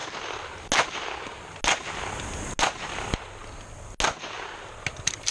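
Five gunshots fired at a steady pace, about one a second, each a sharp crack with a short echo, followed near the end by a few fainter, quicker clicks.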